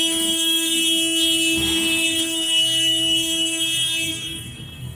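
Electric warning horn sounding one long, loud, steady note over machinery noise, fading out about four and a half seconds in.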